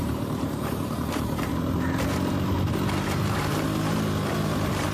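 Motorcycle engine running steadily while riding, with a single knock about two and a half seconds in.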